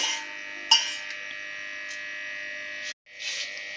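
A metal spoon stirring in a steel pot, with a single sharp clink about a second in. After that a quiet, steady electrical hum runs on, and the sound cuts out briefly just after three seconds.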